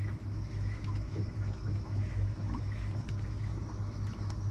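Water lapping against a drifting boat's hull over a steady low hum.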